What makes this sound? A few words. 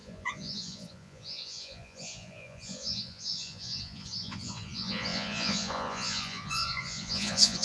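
bird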